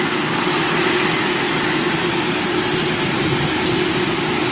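Distant jet airliner engines running while the aircraft wait on the runway and taxiway: a steady rumbling hiss with a faint constant hum.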